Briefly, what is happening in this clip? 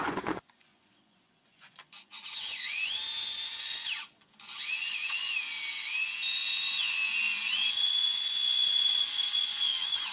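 Handheld corded electric drill boring holes into a lathe's metal drive pulley in several stop-start runs. Each run opens with a rising whine as the motor spins up, and the pitch sags and recovers as the bit bites. Short trigger blips and pauses come between runs as the drill is stopped and re-aimed to keep the hole square.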